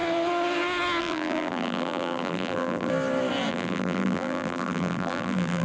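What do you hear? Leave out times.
Several autocross race cars racing on a dirt track, their engines revving up and dropping back again and again as they accelerate and brake through the corners, with overlapping engines at different pitches.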